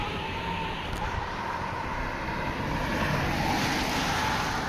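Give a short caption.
Highway traffic.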